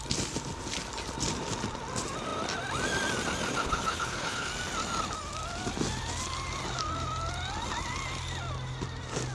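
Axial Early Bronco RC crawler's electric motor and gears whining, the pitch rising and falling as the throttle is worked. Sharp clicks come near the start and again near the end.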